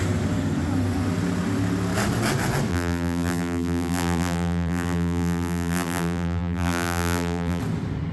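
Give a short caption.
Monster truck engine running hard, revving up and down repeatedly as the truck makes a trick run.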